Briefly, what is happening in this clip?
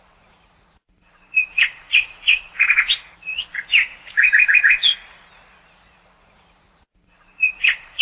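Bird chirps on a repeating loop.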